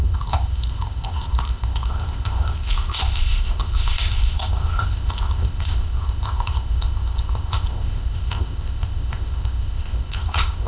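Close-miked gum chewing: a run of small wet mouth clicks and smacks, with a few sharper, louder snaps.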